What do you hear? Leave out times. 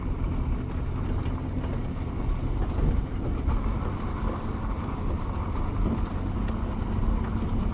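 Vehicle engine hum and tyre and suspension noise heard from inside the cab while driving on a rutted dirt road, with scattered knocks and rattles from the bumps.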